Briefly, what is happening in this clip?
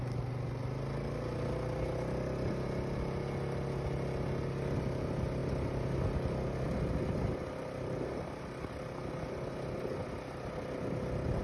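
Polaris ATV engine running while riding.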